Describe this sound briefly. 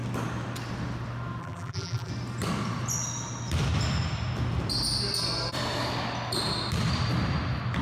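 Pickup basketball on a hardwood gym floor: the ball bouncing and thudding off the floor, with sneakers squeaking sharply as players cut. Players' voices and a steady low hum fill the echoing gym.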